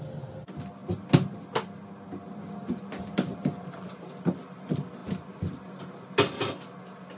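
Scattered light knocks and clatter of cleaning things and fittings being handled while a toilet room is cleaned, with a short rush of noise about six and a half seconds in. A steady low hum runs underneath.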